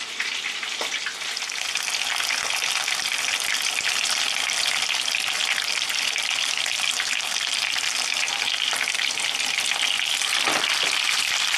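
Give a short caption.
A knife crunching through the crisp breaded crust of fried pork cutlets in short crackles.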